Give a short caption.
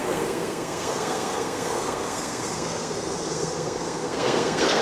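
Hitachi Kiesel KMC 400 long-front demolition excavator working: its diesel engine hums steadily while the demolition shear crunches and breaks concrete.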